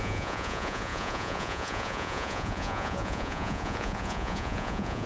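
Steady rain falling, with many individual drops hitting close by.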